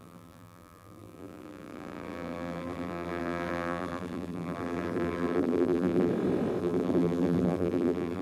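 Kawasaki KLX 300's single-cylinder four-stroke engine through a carbon Delkevic slip-on exhaust, running quietly at first, then revving up as the bike accelerates from about a second in. There is a short dip about four seconds in, then it runs louder still under throttle.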